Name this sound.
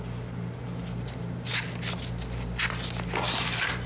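book page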